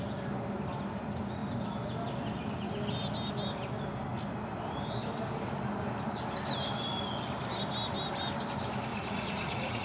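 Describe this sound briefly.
Birds chirping and trilling intermittently over steady outdoor background noise.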